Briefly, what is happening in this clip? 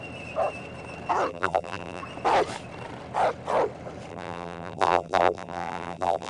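A dog barking repeatedly.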